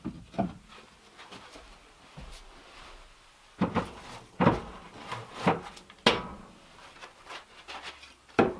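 Split firewood logs knocking and clattering as they are lifted from a stack and laid into a wood stove's firebox. A few knocks come near the start, a run of them from about three and a half to six seconds in, and more near the end.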